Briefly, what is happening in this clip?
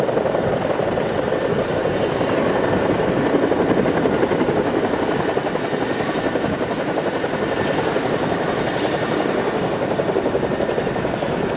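Boeing CH-47 Chinook tandem-rotor helicopter running close by at low hover: steady rotor and turbine noise with a thin high whine.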